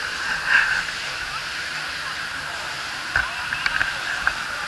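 Suzuki TC 125 two-stroke single puttering along at low speed, with a few short sharp clicks in the second half.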